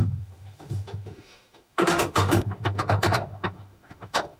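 Hand screwdriver working a screw into the metal frame of a glass cabinet: a knock at the start, then from about halfway a quick, irregular run of small clicks and taps of metal on metal.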